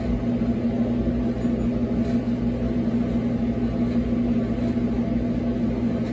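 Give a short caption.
Steady low machine hum with a few faint ticks.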